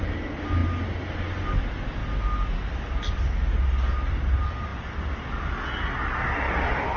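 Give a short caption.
Street traffic with a vehicle's reversing alarm beeping at an even pace almost the whole time, over a continuous low rumble.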